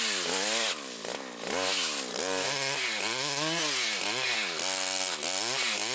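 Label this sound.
brush cutter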